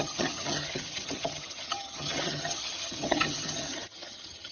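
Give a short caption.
Mutton pieces frying and sizzling in a pot while a steel spoon stirs and scrapes through them, as pepper mutton is dry-roasted. Loudest.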